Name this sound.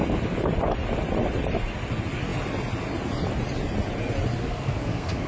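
wind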